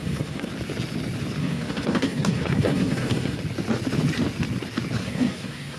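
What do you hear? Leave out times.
YT Jeffsy 27 mountain bike riding fast down a rough, wet trail: steady tyre noise over leaves, dirt and roots with frequent clacks and knocks from the bike over the bumps.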